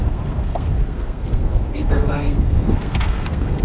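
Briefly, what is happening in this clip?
Wind buffeting the microphone in irregular gusts over a steady low rumble, on a small outrigger boat at sea.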